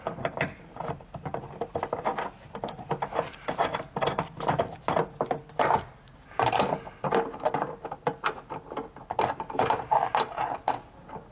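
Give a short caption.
Steel seat-belt mounting plate and bolts being fitted by hand inside a van's rear body pillar: repeated metal clinks, taps and scraping, in several spells with quieter gaps between.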